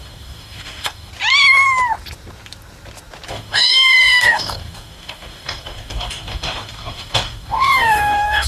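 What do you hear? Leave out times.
Kitten meowing repeatedly.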